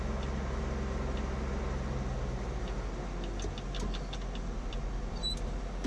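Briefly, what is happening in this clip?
Diesel tractor engine heard from inside the cab as the tractor is driven into the shop, its note rising and wavering under way.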